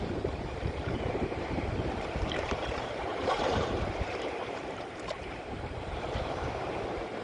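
Wind buffeting the microphone over choppy open water, with waves washing and splashing, and a louder splash just before the middle.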